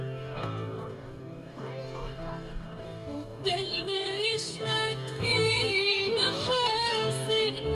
Unnamed Road, Tamra, ישראל - singing in a park